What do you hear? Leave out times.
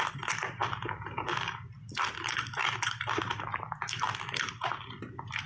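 A person biting and chewing a block of frozen passionfruit ice thickly coated in matcha powder. The ice cracks in quick runs of sharp crunches, separated by short pauses.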